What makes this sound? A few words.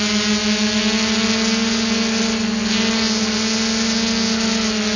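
drone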